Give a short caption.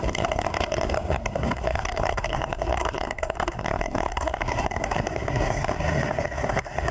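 Wind rushing over a handlebar-mounted action camera on a road bike at speed, with steady road vibration knocking through the camera mount.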